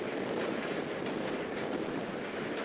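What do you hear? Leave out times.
Passenger cars of a long train rolling steadily across a steel trestle bridge: a continuous rumble of steel wheels on the rails with scattered clicks.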